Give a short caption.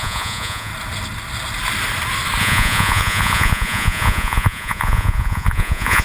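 Wind rumbling on the camera microphone over the rush and hiss of water spraying off a windsurf board planing fast through chop.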